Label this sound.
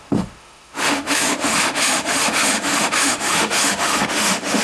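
handsaw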